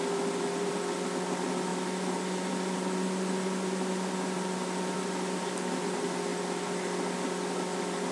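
A steady machine hum with a hiss, holding one even pitch and level throughout.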